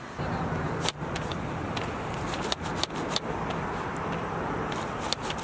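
Steady street traffic noise, with a car engine hum and a few sharp clicks.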